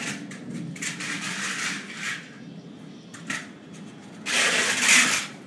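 Kick scooter's small wheels rolling over a concrete walkway: a continuous rattling rumble with scattered clicks, swelling into a louder hiss for about a second near the end.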